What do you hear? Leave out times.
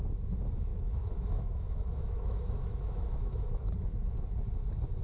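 Wind rushing over a GoPro's microphone on a racing road bicycle at speed: a loud, steady low rumble, with a few sharp clicks scattered through it.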